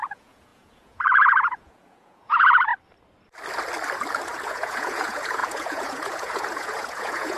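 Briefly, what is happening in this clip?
Wildlife field recordings spliced together.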